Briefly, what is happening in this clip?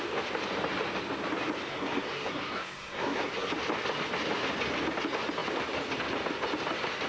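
Freight cars of a passing train rolling by close up: a steady rumble of steel wheels on the rails, with repeated clicks and clatter as the wheels pass.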